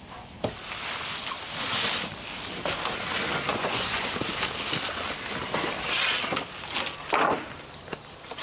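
Weathered wooden boards being dragged and scraped over leaf litter and brush, a rough rustling scrape with small knocks, then one loud wooden clatter about seven seconds in as a board is thrown down.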